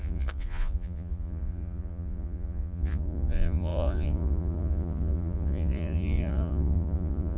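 Car cabin noise while driving at highway speed: a steady low rumble of tyres and engine. A few short clicks come in the first second, and voices in the car break in briefly around the middle.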